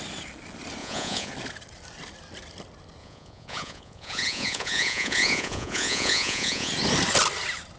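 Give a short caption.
ARRMA Kraton 6S RC truck's brushless electric motor whining in repeated throttle bursts, its pitch sliding up and down, with its tyres scrabbling over loose dirt and gravel.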